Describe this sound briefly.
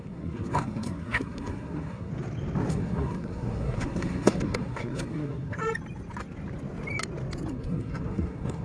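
Scattered metallic clicks and clinks of hand tools and disc brake parts being handled, over a steady background of road traffic that swells and fades as vehicles pass.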